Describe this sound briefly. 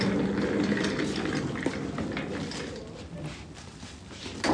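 Chairs being moved around a small room.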